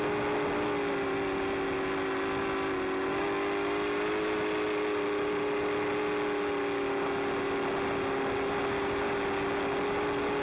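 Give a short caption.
FPV quadcopter's electric motors and propellers whining steadily in flight, heard close from the on-board camera. Two close tones hold level, with the pitch shifting slightly now and then.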